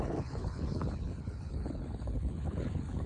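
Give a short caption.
Cyclone storm wind buffeting a phone microphone with a heavy, gusty rumble.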